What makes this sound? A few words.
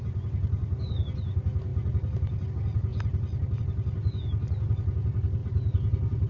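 rumble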